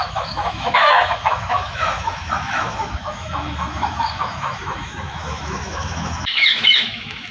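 Outdoor ambience full of short, repeated chirping animal calls, with a louder call about half a second in and another near the end. A low background rumble cuts off suddenly shortly before the end.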